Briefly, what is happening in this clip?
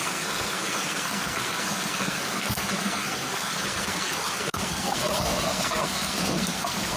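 Steady hiss of outdoor ambience.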